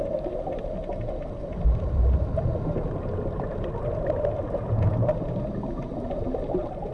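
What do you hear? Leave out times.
Underwater ambience.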